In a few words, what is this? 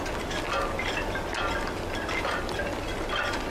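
chimes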